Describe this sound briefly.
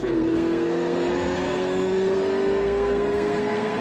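Procharger-supercharged Corvette C7 V8 accelerating hard, heard from inside the cabin.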